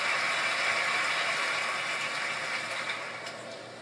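Audience applause, starting abruptly and slowly dying down.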